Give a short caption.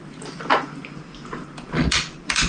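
Irregular clicks, taps and light knocks of parts being handled and fitted into a homemade tennis ball machine's metal frame and gear-and-motor assembly.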